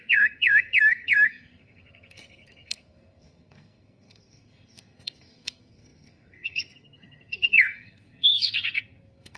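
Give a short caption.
Common iora (cipoh) singing in short separate phrases.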